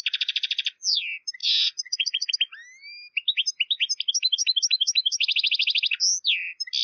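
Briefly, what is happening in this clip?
European goldfinch singing: long runs of rapid twittering and trills, with a few short pauses between phrases.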